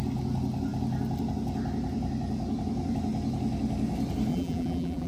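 2012 GMC Sierra 1500 pickup's engine running through its loud aftermarket exhaust, a steady, low note as the truck rolls slowly away at low speed.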